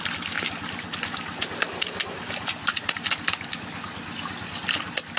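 Bare hands patting and smoothing wet concrete mix, giving irregular short wet slaps and clicks, several each second, over a faint steady hiss.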